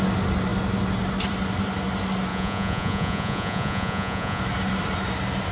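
An engine running steadily, a low rumble with a steady hum that fades away about five seconds in.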